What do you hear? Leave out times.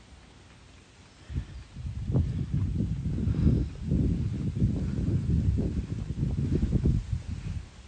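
Wind buffeting the microphone.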